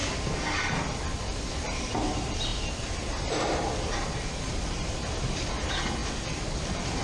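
Steady low rumble of a freestall dairy barn, with four short scraping or knocking sounds, the loudest about three and a half seconds in.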